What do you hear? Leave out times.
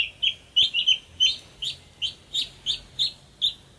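Ducklings peeping.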